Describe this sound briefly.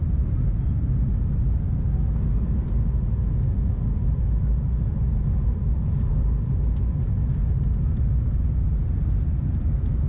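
Airbus A320 cabin noise during the climb after takeoff: the engines and rushing air make a steady, deep rumble.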